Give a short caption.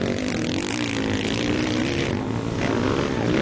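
Several motocross bikes' engines revving hard as they race past, their pitch rising and falling.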